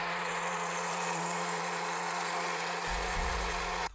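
Countertop blender running at full speed, chopping neem leaves in alcohol with a steady motor hum under the whir. About four seconds in it is switched off and the motor winds down.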